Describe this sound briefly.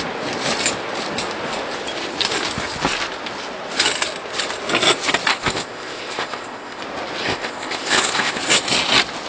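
Pebbles and gravel clicking and knocking as hands, feet and a camp chair's legs shift on a stony riverbed, in irregular clusters over a steady rushing background.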